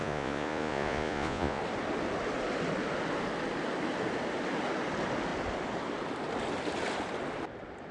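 Fast river water rushing and churning through a small rapid around a pontoon boat's float, close by. Near the end it drops suddenly to a much quieter flow.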